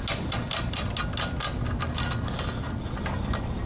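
Steel lifting chain links clinking as they are handled and hooked onto the engine, a quick run of light metallic clicks for about a second and a half, then fainter, sparser ones.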